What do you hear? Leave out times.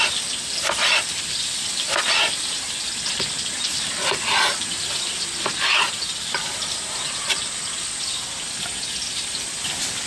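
Irregular sharp clicks and taps of utensils working on food, over a steady faint hiss.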